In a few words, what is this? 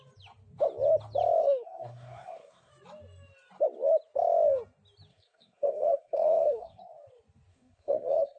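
spotted dove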